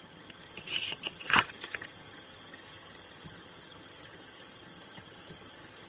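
Crisp clicks and crunchy crackles bunched about a half to one and a half seconds in, then faint hiss with a few scattered light ticks: handling noise from a hand-held camera.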